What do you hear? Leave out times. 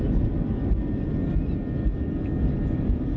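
Steady noise inside the cabin of an Airbus A321-200 rolling on the runway: the engines' even hum, with a few faint high tones over a heavy low rumble.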